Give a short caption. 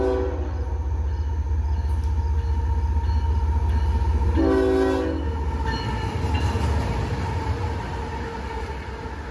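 A light-engine move of CSX GE Evolution-series (GEVO) diesel locomotives approaching and passing at speed, the diesel rumble building to a peak with rail noise as the units go by. The lead unit sounds its multi-tone horn.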